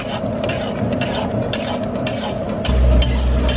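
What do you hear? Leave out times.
A spatula stirs and scrapes mutton and yogurt gravy in a karahi, with many sharp clicks of the spatula against the pan, while the meat sizzles in oil.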